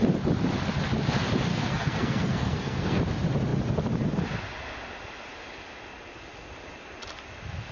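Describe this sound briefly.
Wind buffeting the microphone over the wash of waves aboard a sailboat under way in a fresh breeze.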